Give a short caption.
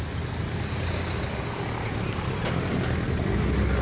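Motor vehicle engine running in road traffic, heard from inside a car.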